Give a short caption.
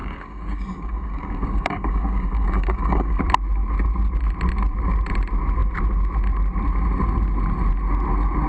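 Fatbike riding on a snow-covered road: steady rumbling noise of wind on the microphone and wide tyres rolling over snow, with scattered clicks and knocks from the bike.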